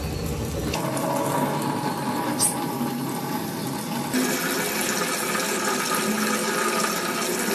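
Water running from a wall-mounted kitchen faucet into a stainless steel sink, a steady stream splashing and gurgling down the drain. The sink is being filled to test the newly fitted sink drain for leaks. The splashing changes tone abruptly about half a second in and again a little past midway.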